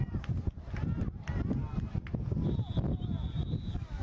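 Voices of spectators and sideline people talking and calling out near the microphone. About two and a half seconds in, a referee's whistle starts: one long, steady blast that lasts into the end.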